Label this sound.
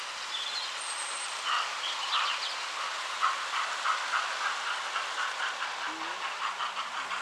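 model train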